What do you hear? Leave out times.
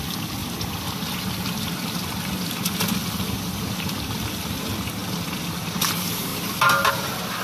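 Chicken korma cooking in a large metal deg with a steady hiss.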